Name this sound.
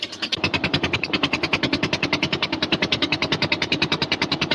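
boat engine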